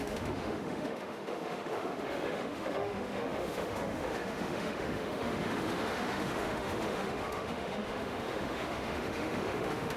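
Container wagons of a long freight train rolling past at steady speed, a continuous sound of steel wheels running on the rails.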